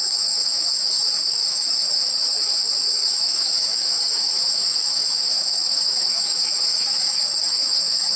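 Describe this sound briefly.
Dense, steady high-pitched drone of a forest insect chorus.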